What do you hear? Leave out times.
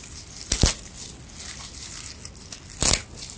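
Dry straw stalks snapping and crackling as fingers bend and break them, with a light rustle of straw between.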